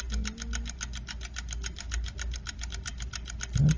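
Rapid, very even clicking or ticking, about ten strokes a second, over a low steady hum.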